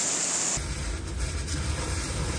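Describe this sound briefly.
Heavy rain and rushing floodwater, a loud steady noise.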